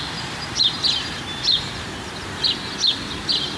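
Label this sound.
bird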